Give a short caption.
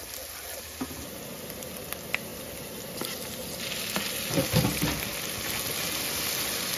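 Diced chicken and sliced onion sizzling in oil in a frying pan while a spatula stirs and scrapes them.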